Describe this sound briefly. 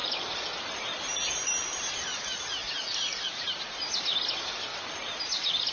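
Wind chimes tinkling.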